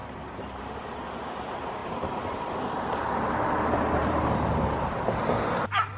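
A car passing on a nearby road, its engine and tyre noise slowly growing louder over several seconds, then cut off suddenly near the end.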